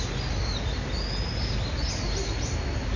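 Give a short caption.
Small birds chirping: a scattering of short, high calls, some sweeping up or down, over a steady low background rumble.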